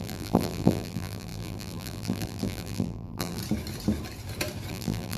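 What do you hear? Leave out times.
Wire whisk beating yogurt smooth in a ceramic bowl by hand.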